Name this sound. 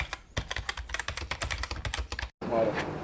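clicking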